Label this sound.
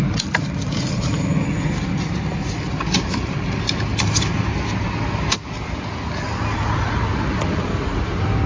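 gas burner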